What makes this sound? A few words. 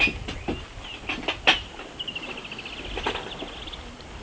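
bird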